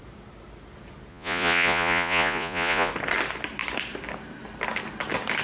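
Plastic packaging of a naengmyeon noodle kit crinkling and crackling as it is handled, with many sharp clicks. It starts suddenly about one and a half seconds in and stops abruptly near the end.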